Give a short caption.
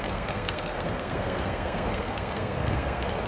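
Thick bone-in beef chops sizzling on a steel grill over glowing embers, with a steady hiss and irregular sharp crackles and pops from the fire and dripping fat.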